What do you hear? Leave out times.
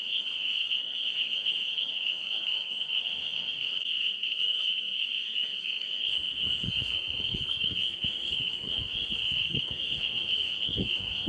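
Steady, high-pitched trilling chorus of field insects that holds unbroken throughout.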